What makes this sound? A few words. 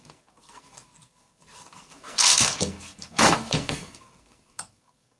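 power drill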